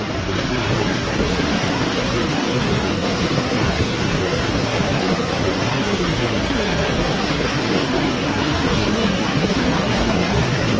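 Waterfall cascading down rock steps into a stream, a steady rush of water.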